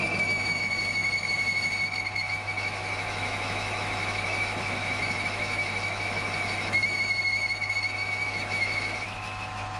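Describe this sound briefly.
Milling machine spindle starting up and running with a steady hum, a boring head in the chuck.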